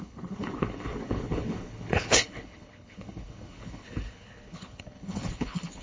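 A pet mink vocalizing in play with short, sharp hissing sounds, the loudest about two seconds in and a cluster near the end, over the rustle of bedding.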